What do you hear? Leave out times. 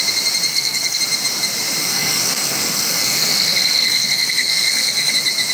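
Insects chirring steadily.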